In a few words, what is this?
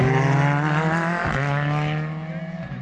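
rally car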